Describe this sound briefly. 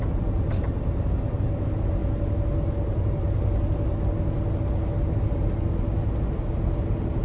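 Semi truck cruising at highway speed, heard from inside the cab: a steady low drone of engine and road noise with a constant hum.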